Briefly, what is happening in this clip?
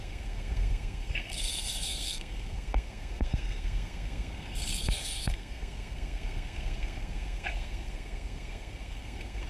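Choppy seawater slapping and splashing against a plastic kayak hull, with wind rumbling on the microphone.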